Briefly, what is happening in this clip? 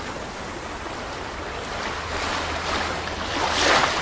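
Ocean waves washing in.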